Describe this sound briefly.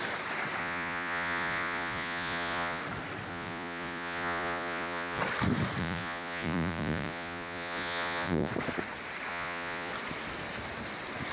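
Sea surf washing on the shore as a steady rush, with wind buffeting the microphone in gusts several times.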